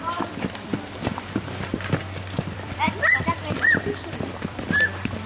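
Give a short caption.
Footsteps of a group of children walking up muddy ground, with their voices.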